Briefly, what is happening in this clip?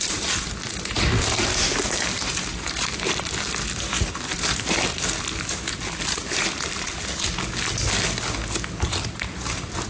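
Hands kneading, squeezing and stretching a large mass of fluffy pink slime dotted with foam beads: a dense run of sticky crackles and pops.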